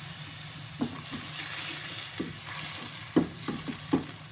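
Browned onions and ginger-garlic paste sizzling in hot oil with a little water in a steel pan, a steady hiss. A silicone spatula stirs through it, scraping and knocking against the pan a few times, mostly in the second half.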